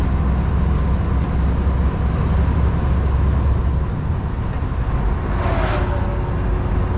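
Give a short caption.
DAF XF truck's diesel engine droning steadily with tyre and road noise on the move, the engine note shifting a couple of times, with a few brief swells in the noise.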